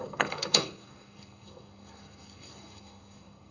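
A few sharp metal clicks and knocks in the first second as a steel tool holder with a threading insert is handled and seated on a lathe's quick-change toolpost, then quiet.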